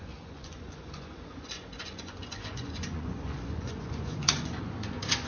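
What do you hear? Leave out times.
Scattered light clicks and rattles of cables and plastic fittings being handled against the steel back of a PC case as a fan cable is routed and fastened.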